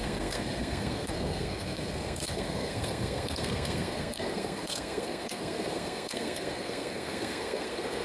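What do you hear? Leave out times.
Metal hand hoe scraping and chopping into stony soil, with scattered sharp clicks of the blade and stones knocking together, coming in clusters over a steady background hiss.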